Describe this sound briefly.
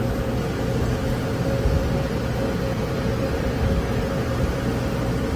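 Steady low mechanical hum, with a faint constant whine above it, like a motor or fan running.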